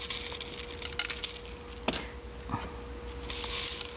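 Coarse masa (decomposed granite) grit poured from a plastic scoop onto potting soil as a top dressing, a trickling rattle of small grains with a few clicks, strongest in the first second or so and again near the end.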